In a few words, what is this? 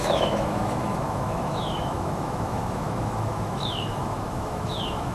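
bird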